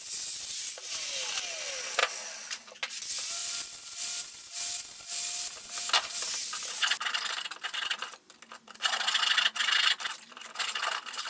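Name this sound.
angle grinder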